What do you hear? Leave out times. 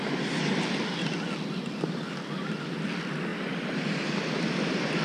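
Steady ocean surf washing onto the beach, with wind on the microphone and a few light clicks.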